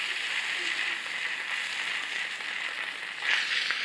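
Aerosol can of whipped cream spraying in a steady hiss.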